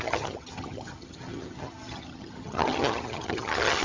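Sea water lapping and sloshing at the side of a small boat, with small splashy clicks. A louder rush of noise comes in about three seconds in.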